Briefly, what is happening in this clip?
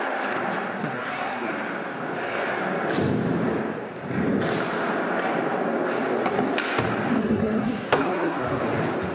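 Skateboard wheels rolling over the floor and a wooden manual pad, with repeated sharp clacks of tail pops, flip tricks and board landings on the wood.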